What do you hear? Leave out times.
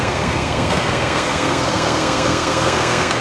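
Husqvarna Svartpilen 401's single-cylinder engine running, its revs slowly rising and falling, with a knocky sound that seems out of oil but that the owner puts down to the engine's design and tuning, the oil level being fine.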